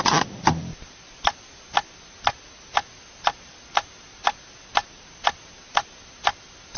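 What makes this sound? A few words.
ticking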